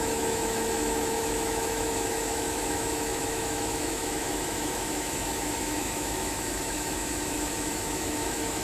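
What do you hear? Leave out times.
SCR Comp SCR50M rotary screw air compressor running steadily: an even hum of a few fixed tones under a constant high hiss.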